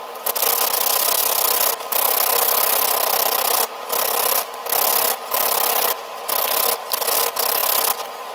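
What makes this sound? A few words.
sandpaper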